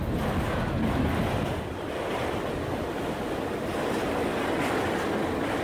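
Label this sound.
freight train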